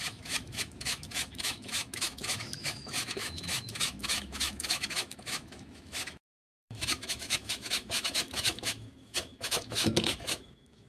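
Potato being shredded on a stainless steel box grater: quick rasping strokes, several a second, broken once by a short dropout just past midway and stopping about a second before the end.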